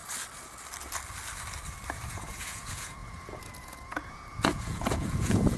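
Campfire crackling with scattered sharp pops and clicks, over a faint steady high tone. About five seconds in there is a short stretch of rustling handling noise.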